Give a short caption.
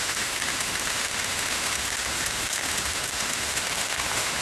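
Light rain dripping on leaves and leaf litter: a soft hiss with many scattered small ticks.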